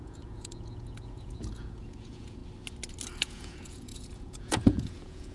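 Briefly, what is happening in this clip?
Small metallic clicks and rattles of pliers and a crankbait's hooks as a largemouth bass is unhooked.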